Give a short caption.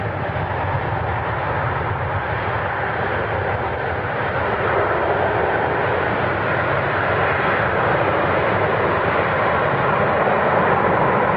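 Boeing 747-400 rolling out after landing on a wet runway: the steady, loud rush of its four jet engines.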